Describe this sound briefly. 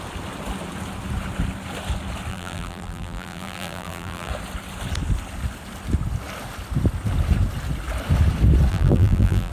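Wind buffeting the microphone in uneven gusts.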